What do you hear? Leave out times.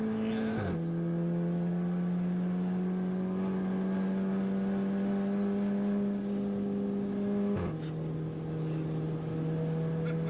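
Audi S3 2.0 TFSI turbocharged four-cylinder in a modified VW Caddy, heard from inside the cabin under hard acceleration.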